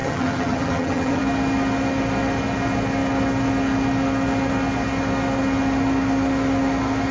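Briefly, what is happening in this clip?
Doosan DCM 2740 CNC bridge mill running, a steady machine hum with one strong low tone and several fainter higher ones.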